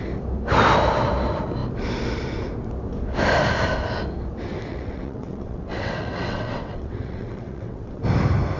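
A woman breathing hard, with a heavy breath out every one to two seconds, from the effort of pedalling at high intensity in a hard-to-breathe interval.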